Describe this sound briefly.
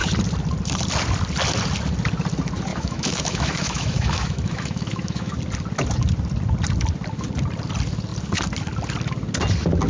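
Small outrigger fishing boat drifting at sea: wind buffeting the microphone and water sloshing against the hull.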